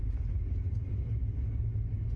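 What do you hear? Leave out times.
Steady low rumble of a moving passenger train heard from inside the coach.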